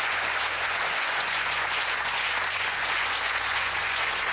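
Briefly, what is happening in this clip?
Studio audience applauding steadily, over a low steady hum.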